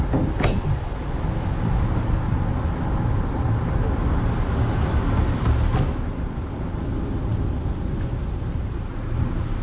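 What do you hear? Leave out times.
Open-top Moke car driving, a steady rumble of engine, tyres and wind.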